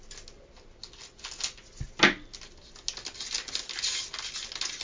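Plastic wrapper of a trading-card pack being torn open and crinkled by gloved hands, loudest about two seconds in.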